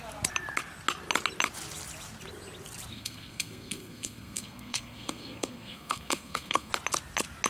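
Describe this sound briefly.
Sharp knocks in quick, irregular runs.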